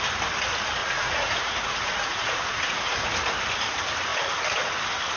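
Steady rain falling, an even hiss with scattered louder drops ticking on a surface.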